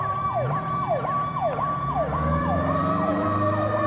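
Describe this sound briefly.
Fire engine's diesel engine idling.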